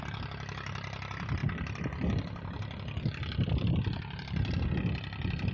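Low, gusty rumble of wind buffeting a phone microphone, with handling noise as the phone is carried along an open sandy bank; the rumble comes in uneven surges, strongest from about one and a half seconds in.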